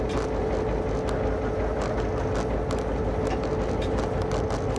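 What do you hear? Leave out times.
NOHAB-built DSB class MY diesel-electric locomotive with a GM EMD two-stroke V16 engine, running steadily at low speed as heard from the cab.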